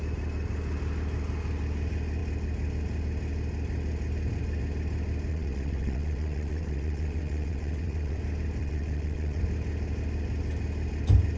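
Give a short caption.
Heavy wrecker's diesel engine running at a steady low drone.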